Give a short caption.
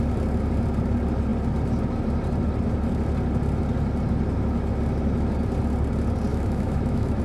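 Caterpillar C13 ACERT diesel engine of a 2007 MCI D4500CL coach running at a steady speed, heard inside the bus, with a low drone and a steady hum.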